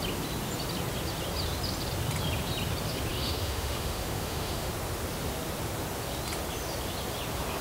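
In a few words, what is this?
birds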